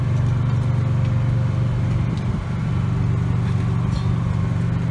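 A steady engine drone, with a few faint clicks of hands handling metal parts.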